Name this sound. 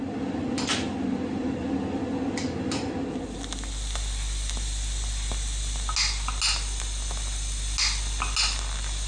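TIG welder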